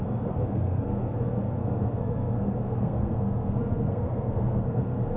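Steady low machine hum with several steady tones beneath an even rushing noise, unchanging throughout.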